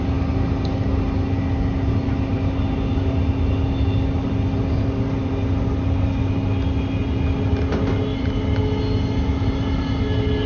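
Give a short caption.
Cabin noise inside a Queensland Rail NGR 700 series electric multiple unit running at speed: a steady low rumble of the wheels on the track.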